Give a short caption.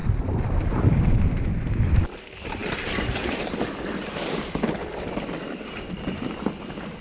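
Mountain bike riding on a trail, with wind rumbling hard on the microphone.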